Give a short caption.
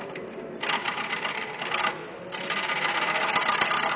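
Gouge cutting a spinning wooden blank on a wood lathe.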